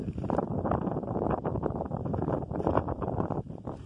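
Wind buffeting the microphone: a loud, rough, gusting rumble that eases briefly near the end.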